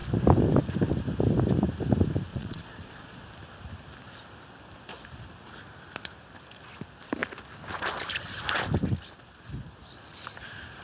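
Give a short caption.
Footsteps on a wet path strewn with fallen twigs and leaves, with scattered rustles and crackles and an outdoor wash of noise that swells now and then.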